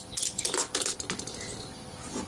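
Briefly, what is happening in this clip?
Irregular small clicks and taps of fingers handling a tweeter's voice-coil dome and magnet assembly while centring the coil in the magnet gap.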